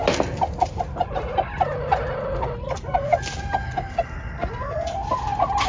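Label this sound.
rooster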